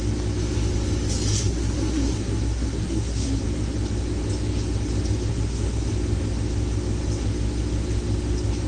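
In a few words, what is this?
background rumble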